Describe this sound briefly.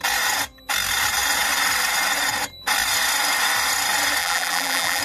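SPTA 18W mini rotary tool with a small cutting disc cutting into a metal tin can.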